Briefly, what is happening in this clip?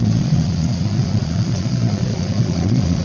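A motor vehicle engine running steadily, a continuous low rumble with no change in pace.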